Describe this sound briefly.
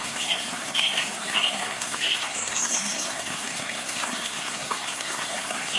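Steady rush of running water, with a small songbird chirping over it in bunches of short notes.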